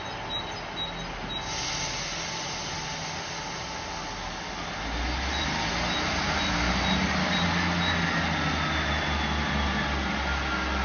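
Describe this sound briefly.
Class 158 Express Sprinter diesel multiple unit pulling away.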